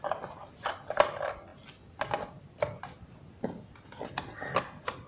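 Handling of a phone's boxed accessories and packaging: irregular light clicks and taps with a little rustling as small plastic and paper items are picked up and moved in the box tray.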